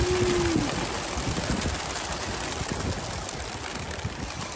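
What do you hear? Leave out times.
Rushing flap of many racing pigeons' wings as a released flock pours out of a transport trailer, fading as the birds fly off.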